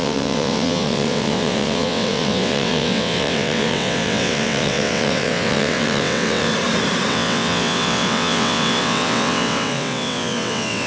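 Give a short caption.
Modified pulling tractor powered by several gas-turbine engines, running flat out under load with a loud, steady high whine over a dense rush.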